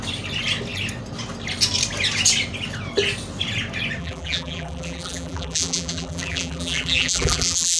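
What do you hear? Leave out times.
Budgerigars chirping and chattering in short, scattered calls.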